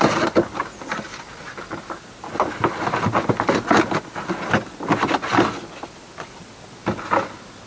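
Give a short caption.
Cardboard and gaffer tape being ripped off a parcel by hand: irregular spells of tearing and crackling.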